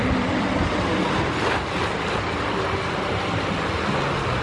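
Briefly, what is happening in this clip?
Small waves washing over the shallows at the water's edge, with wind buffeting the microphone.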